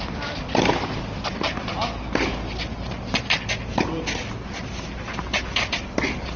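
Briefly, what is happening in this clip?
Tennis balls struck by rackets and bouncing on a clay court during rallies: sharp pops at irregular intervals, some close and loud, others distant, with voices talking faintly in the background.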